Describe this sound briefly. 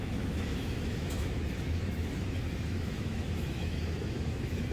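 Florida East Coast Railway double-stack intermodal freight train rolling by: steel wheels on the rails make a steady rumble and clickety-clack as loaded container cars pass.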